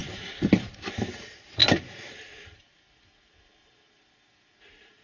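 Several crunching footsteps on the rocky floor of a mine tunnel over a faint hiss, lasting about three seconds, then near silence.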